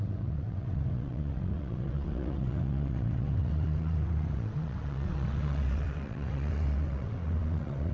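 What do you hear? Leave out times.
Road traffic: a steady low rumble.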